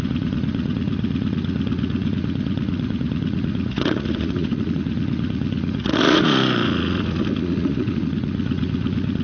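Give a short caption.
Yamaha Bolt R-Spec's air-cooled 942 cc V-twin idling with a loose, lumpy beat.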